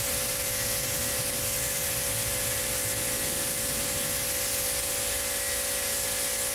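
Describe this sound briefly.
Air compressor running with a steady hum while a gravity-feed spray gun hisses.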